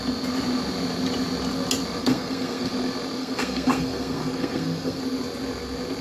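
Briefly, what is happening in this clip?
Toroidal transformer winding machine running, its shuttle ring winding enamelled copper wire onto the primary of a large toroid core.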